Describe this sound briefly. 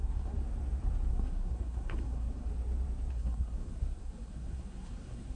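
Steady low rumble of a vehicle's engine and tyres heard from inside the cabin while driving, with a few faint scattered clicks.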